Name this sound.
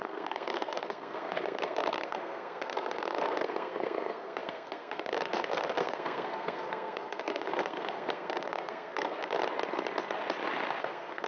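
fireworks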